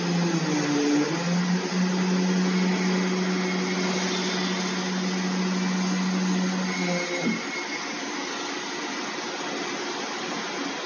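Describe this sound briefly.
MISSILECNC M5S CNC cutter running with its oscillating knife: a steady low hum with brief dips and wavers, over a dense steady rushing like a vacuum blower.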